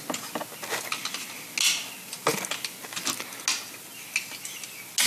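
Thin eyeglass screwdriver prying at the snap latches of a plastic disposable camera body: irregular small clicks and snaps of plastic and metal, the loudest about one and a half seconds in and another near the end.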